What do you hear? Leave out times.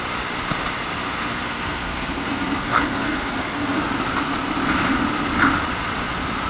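Steady hiss of wind on the microphone with scattered short knocks and clicks from a sand scoop and metal detector being handled.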